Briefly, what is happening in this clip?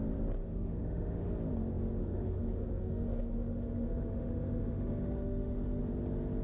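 V8 muscle car engine at full throttle under hard acceleration. The revs climb steadily and drop sharply at each upshift, about five shifts, with each gear held longer as speed builds.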